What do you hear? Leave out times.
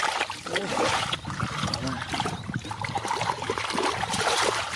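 Continual small splashes and sloshing of shallow muddy water as people wade and grope through a flooded mud hole by hand.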